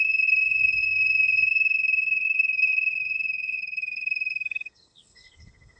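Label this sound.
bird call whistle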